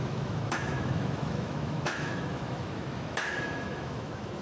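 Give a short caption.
Sledgehammer blows breaking up a concrete curb.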